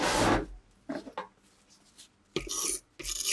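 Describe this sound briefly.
Rusty steel parts and the wooden stock of an old rifle being handled, knocked and scraped against a plastic-covered workbench, giving scattered clicks, knocks and scrapes.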